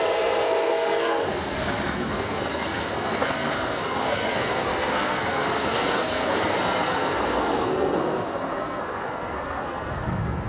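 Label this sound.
passenger train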